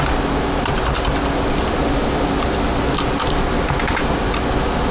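Computer keyboard keys being pressed: faint, irregular keystrokes with pauses between them, coming in a quicker cluster about three to four seconds in.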